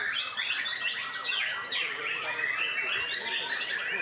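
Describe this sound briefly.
Several white-rumped shamas (murai batu) singing at once, a dense overlapping chorus of whistles, trills and chattering calls with no pause.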